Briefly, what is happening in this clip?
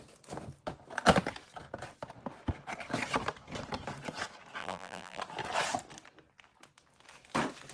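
A Donruss Optic basketball trading-card box being torn open by hand.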